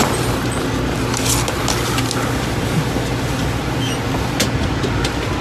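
Interior of a moving Amfleet I passenger coach: a steady low rumble and hum of the train running, with a few sharp light clicks scattered through it.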